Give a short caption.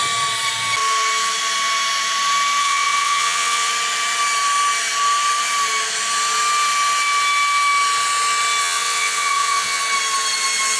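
Electric power tool running continuously at high speed with a steady high-pitched whine that wavers slightly in pitch, over a hiss.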